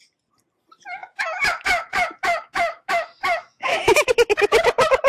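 Domestic turkeys calling. After a quiet first second comes a series of separate calls about four a second, then a faster, louder run of gobbling near the end.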